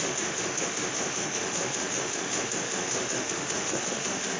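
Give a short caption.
Carbureted V8 engine idling steadily soon after start-up on a freshly rebuilt four-barrel carburetor, with a fast, even valve-train ticking over the idle.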